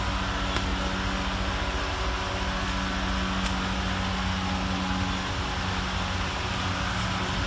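Steady machine hum with a low rumble and a faint held tone underneath: the background noise of a body shop.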